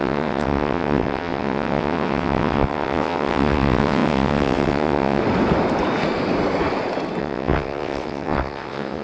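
Steady rush of moving river water with wind buffeting the microphone, easing a little in the second half, with a few sharp knocks near the end.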